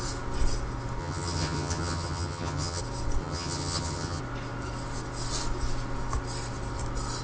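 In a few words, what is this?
crochet hook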